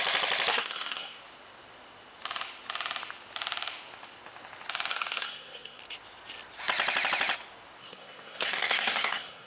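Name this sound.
airsoft gun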